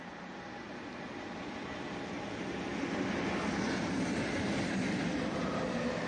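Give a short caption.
English Electric Class 37 diesel locomotive, with its V12 engine, hauling a train of yellow track machines through the station.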